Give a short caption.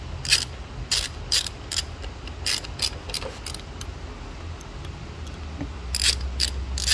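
Hand ratchet clicking in quick runs with pauses in between as it snugs down the hex-head bolts on a Procharger supercharger's aluminium case, one bolt after another.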